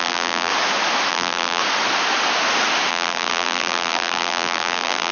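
Steady rushing of a fast-flowing woodland stream.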